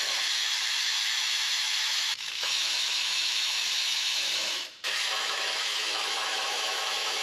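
Cordless ratchet running in three long bursts with brief pauses between, spinning out loosened bolts.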